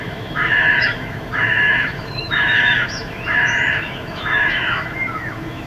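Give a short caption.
A crow cawing.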